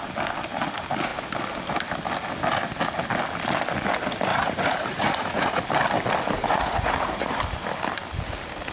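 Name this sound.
horse hooves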